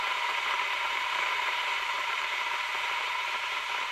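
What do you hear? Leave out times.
Kettle boiling.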